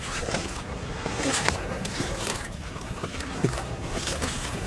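Legs wading through a shallow stream, the water sloshing and swishing with each stride in repeated surges.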